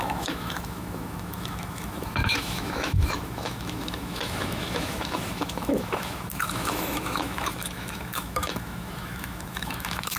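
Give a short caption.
Close-miked wet chewing and mouth smacks of someone eating soft seafood and rice, in irregular clicks with short pauses between bites.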